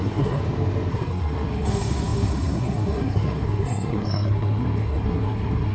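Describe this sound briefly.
Cummins ISL9 inline-six diesel engine of a NABI 40-SFW transit bus running steadily.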